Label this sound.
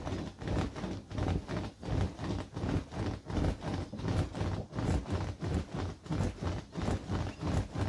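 inflatable toy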